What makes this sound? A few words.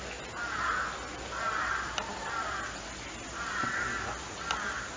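bird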